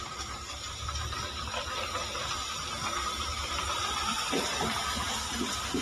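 Papdi dough strips frying in a pan of hot oil: a faint steady sizzle that builds gradually, with a few small crackles about four and a half seconds in.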